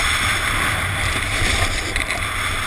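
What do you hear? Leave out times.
Wind buffeting the camera's microphone as the rider moves downhill at speed, a steady low rumble, with the hiss of snow sliding under the rider on a groomed ski run.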